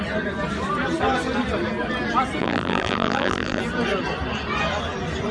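Indistinct chatter: several voices talking over one another, no single voice clear.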